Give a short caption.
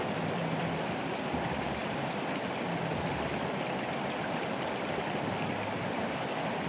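River water rushing steadily over a rippling, fast-flowing stretch.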